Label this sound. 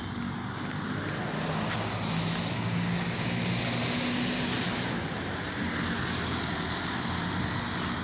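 vehicle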